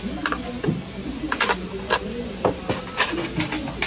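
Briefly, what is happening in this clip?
Dishes and bowls clinking and knocking on a table as a restaurant meal is set out, a scatter of sharp clicks, with faint voices murmuring in the background.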